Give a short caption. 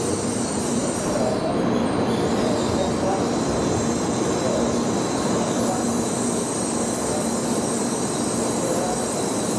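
N700-series Shinkansen bullet train pulling slowly into the platform and coming to a stop. It makes a steady rush of rolling noise with thin high-pitched whines over it.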